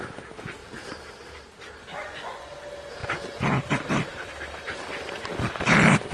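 Scottish terrier making short vocal sounds while playing with a football in snow: a few brief ones about three and a half seconds in and a louder one near the end.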